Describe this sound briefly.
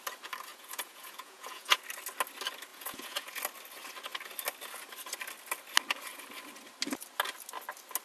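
Irregular clicking and rustling of small hard objects being handled.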